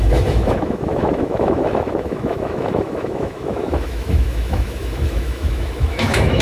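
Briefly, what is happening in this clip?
Uttar Banga Express sleeper coach in motion.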